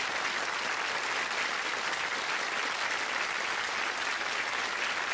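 Studio audience and contestants applauding, a steady even clapping.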